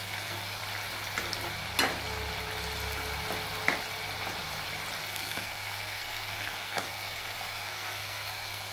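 Sweet pumpkin pakoras deep-frying in hot oil in a kadhai, a steady sizzle as they brown. A few light clicks come through it, about three, as the wire-mesh skimmer touches the pan.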